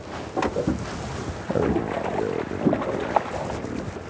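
Sounds from a drift boat on moving river water while a hooked fish is played beside the landing net: scattered sharp knocks against the boat over a steady water rush, with a few brief low pitched sounds.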